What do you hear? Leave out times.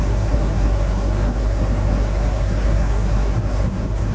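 A car engine idling: a steady low hum that holds even and unbroken throughout.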